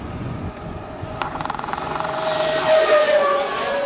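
Radio-controlled electric ducted-fan model jet passing close by: a high fan whine that builds, is loudest about three seconds in, then drops in pitch as the jet goes past.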